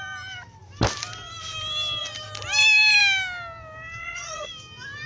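Several cats meowing over one another, hungry and waiting to be fed, with one long, loud meow about two and a half seconds in. A single sharp knock sounds about half a second in.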